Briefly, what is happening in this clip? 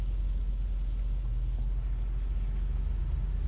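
Class A motorhome's engine rumbling in the cab while waiting in traffic.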